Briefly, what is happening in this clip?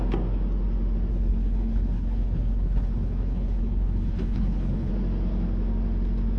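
Diesel pumped through a fuel-station nozzle into a plastic jerry can, under a steady low mechanical hum.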